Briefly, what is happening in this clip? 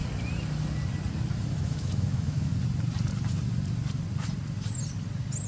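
Steady low motor-like rumble, growing a little louder.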